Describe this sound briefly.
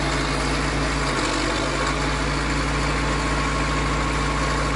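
Caterpillar D4E crawler dozer's four-cylinder diesel engine running steadily as the dozer is driven slowly on its tracks.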